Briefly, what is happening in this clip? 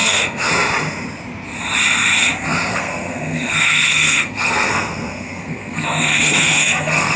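A sleeping man snoring.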